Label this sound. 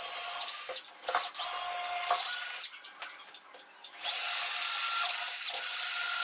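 cordless drill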